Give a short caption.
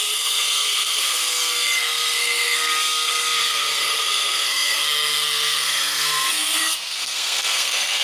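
Mitsushi electric angle grinder with an abrasive cut-off disc cutting through a rusty steel rebar.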